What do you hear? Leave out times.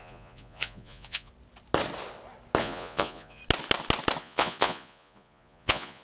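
Pistol shots in quick pairs and short rapid strings, repeated many times. Some shots are sharp and loud, others fainter.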